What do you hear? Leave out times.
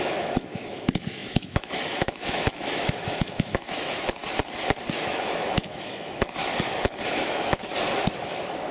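A World Class Fireworks 'Bent Rail' 47-shot 500-gram cake firing.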